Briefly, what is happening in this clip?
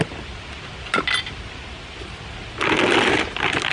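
A few faint clicks.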